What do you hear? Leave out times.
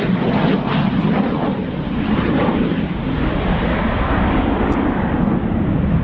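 Saab 37 Viggen's Volvo RM8 afterburning turbofan, heard as continuous jet noise while the fighter flies overhead.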